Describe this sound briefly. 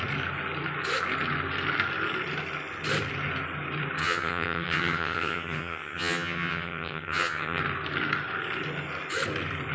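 Battery-powered plastic toy train running around its plastic track: a steady whirr from its motor and gears.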